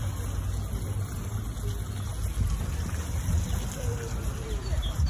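Outdoor garden ambience: a steady low rumble with faint birds chirping, and a dull thump about four and a half seconds in.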